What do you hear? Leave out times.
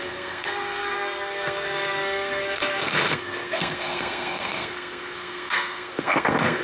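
A small electric motor running with a steady hum and a whine that comes and goes, broken by sharp clicks and knocks now and then.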